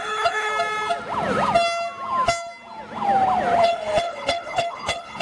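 Protest noisemakers: air horns blaring in long held blasts, with hand-held sirens wailing up and down over them. A rapid run of clicks joins in over the second half.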